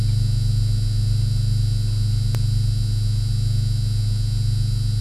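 A steady low electrical hum with a faint high whine above it, and a single faint click about two and a half seconds in.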